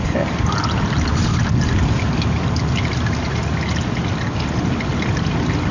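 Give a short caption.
Engine oil trickling and dribbling from a just-removed spin-on oil filter and its mount on the engine.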